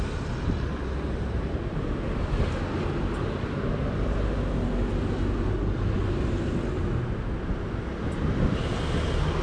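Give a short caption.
Steady low rumble of street traffic.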